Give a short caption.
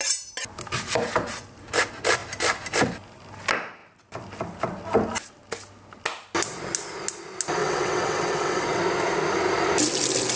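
Home-cooking sounds: a knife chopping quickly on a wooden chopping board.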